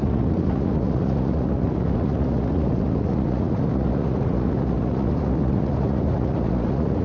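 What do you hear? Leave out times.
Caterham 420R's four-cylinder Ford Duratec engine pulling hard at full throttle, heard from inside the open cockpit with wind buffeting the microphone.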